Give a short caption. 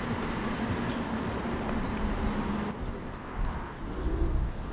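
NYC Subway track geometry car rolling along the rails, a steady rumble with a low hum.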